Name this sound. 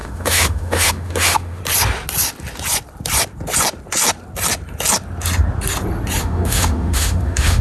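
knife scraping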